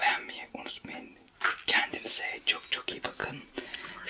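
Whispered speech from a man and a woman talking in turn.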